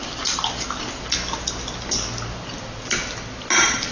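Close-miked mouth chewing soft, chewy Korean fish cake in spicy tteokbokki sauce: a few faint, sharp wet clicks and smacks, with a louder one near the end.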